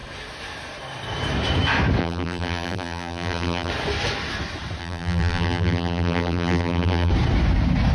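Freight train cars rolling past on the rails, with a brief louder burst of wheel noise about one and a half seconds in. Wind buffets the microphone from about halfway on.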